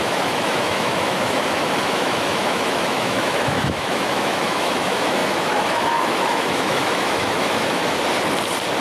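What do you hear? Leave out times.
Steady, even rushing noise like running water, with no distinct events in it.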